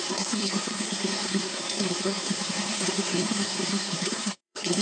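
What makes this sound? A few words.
frying oil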